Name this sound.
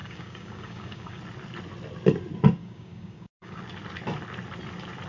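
simmering soup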